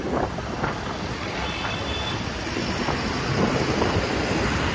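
Night city traffic heard from a moving two-wheeler, with a goods truck running close alongside: a steady rumble of engines and tyres.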